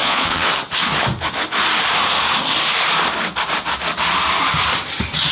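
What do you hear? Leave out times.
A plastic DITRA-HEAT membrane being rubbed and scraped as it is pressed down into wet thin-set mortar by hand and with a flat tool.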